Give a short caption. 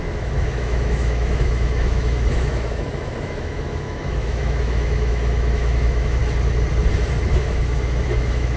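Interior sound from the upper deck of a Dennis Trident double-decker bus under way. A deep engine and road drone swells and eases several times as the bus pulls and slows.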